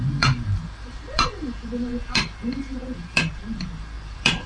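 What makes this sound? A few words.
knife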